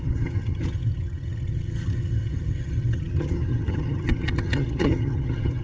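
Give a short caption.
Wind rushing over the microphone of a camera on a cyclocross bike ridden at speed, a steady low rumble with scattered clicks and rattles from the bike over rough ground.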